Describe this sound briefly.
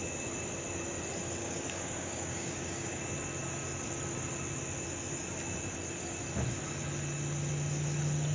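Distant Airbus A320 taxiing at low power.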